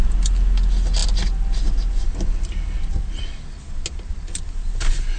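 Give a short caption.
Clicks, knocks and light rattles of an action camera and its plastic and metal mount parts being handled, clipped onto a magnetic quick-release mount and turned on a windscreen suction-cup mount.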